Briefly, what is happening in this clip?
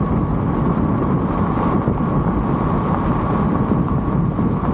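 E-bike riding steadily on pavement: a constant rush of wind and road rumble.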